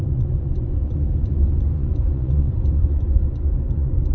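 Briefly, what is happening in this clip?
Steady low road and engine rumble of a vehicle driving along a highway.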